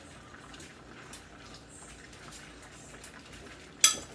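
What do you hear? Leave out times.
Metal soup ladle clinking against the dishes as soup is ladled from a steel pot into a ceramic bowl.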